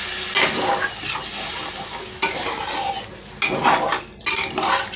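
A metal spatula stirring small potatoes in a watery curry in a metal kadai, scraping and knocking against the pan about five times, over a faint sizzle from the simmering gravy.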